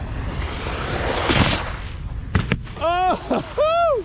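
Wakeboard skimming through shallow water: a rush of spray that swells and fades over about a second and a half, then two sharp knocks, then high, swooping shouts near the end.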